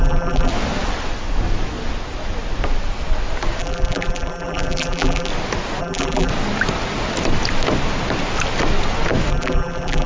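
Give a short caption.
Steady low wind rumble on the microphone.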